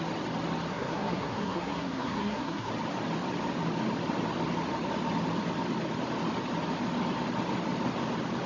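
Steady background hiss with a faint constant hum, unchanging throughout.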